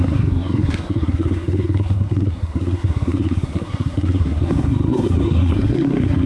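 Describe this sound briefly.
Dirt bike engine running on a rough trail, its revs rising and falling over and over as the rider works the throttle.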